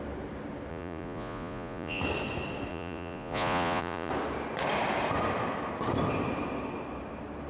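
Badminton rackets hitting a shuttlecock back and forth in a doubles rally: a series of sharp strikes, about one every second or so, several of them hard hits. Each strike echoes in the hall.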